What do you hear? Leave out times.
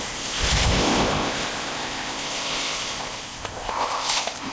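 Sea waves breaking and washing ashore in irregular swells.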